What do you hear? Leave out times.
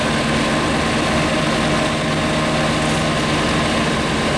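Tractor engine running steadily at working speed, driving a silo blower that is taking chopped haylage from a self-unloading forage wagon.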